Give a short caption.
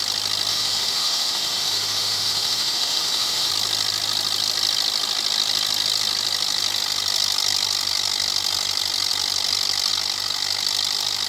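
Belarus 510 tractor's diesel engine running steadily under heavy load as it drives a wheat thresher, with the thresher's steady whir on top.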